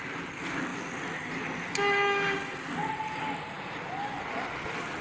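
A horn sounds once about one and a half seconds in: a single steady, bright tone lasting about half a second, the loudest thing here. Two short, higher tones follow a second or two later, over a steady street-side background.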